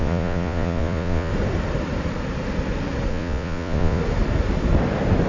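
Rough ocean surf breaking on a beach, a continuous wash of noise, with wind buffeting the microphone as a gusty low rumble that grows stronger about three and a half seconds in.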